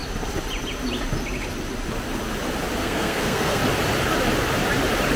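Rushing stream water, a steady hiss that grows louder as it draws nearer. A few short high chirps sound about half a second in.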